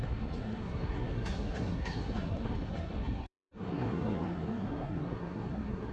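Passenger train running on the rails, heard from outside the coach: a steady rumble of wheels on track. The sound cuts out for a moment about halfway through, then carries on slightly quieter.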